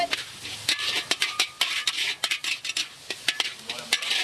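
Metal spatula clanking and scraping against a wok as noodles are stir-fried, with rapid, irregular clinks over a steady sizzle.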